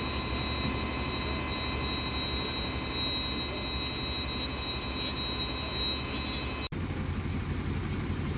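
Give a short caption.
Steady machine noise with a constant high whine.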